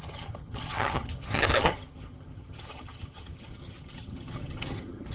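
Scissors cutting through bubble wrap, with plastic crinkling: two louder cutting strokes about a half and one and a half seconds in, the second ending in a sharp snip, then faint crinkles and clicks.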